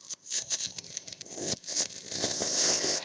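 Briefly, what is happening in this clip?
Glass marbles rolling and clattering over a cardboard marble run with styrofoam rails: a dense rattle in four stretches, each cutting off suddenly, with short pauses between them.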